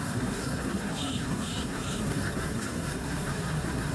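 Portable concrete drum mixer running, its rotating drum churning a wet mix of sand, cement and brick chips with a steady, loud grinding noise as a basket of brick chips is tipped in.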